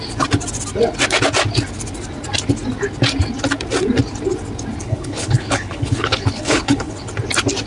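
Fingers rubbing spice into a whole fish's skin on a plastic cutting board: faint, irregular scratching and small taps, with a quick cluster of clicks about a second in.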